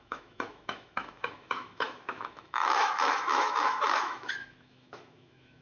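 Fingers tapping and rubbing on a latex balloon: a run of light taps about three a second, then a louder, quicker run of strokes for about two seconds, and one last tap near the end.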